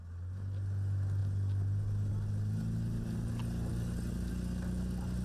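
Engine of a small Toyota cab-over pickup truck running as it pulls away, swelling in the first second and then holding a steady note that rises a little about halfway through.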